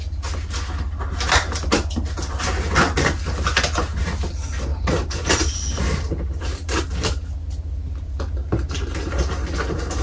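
Scissors blade scoring and slitting the packing tape on a cardboard shipping box: irregular scratching and small clicks, over a low steady hum.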